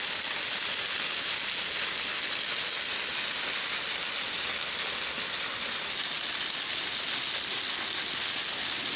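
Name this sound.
waterfall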